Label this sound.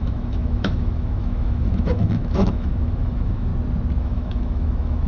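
vehicle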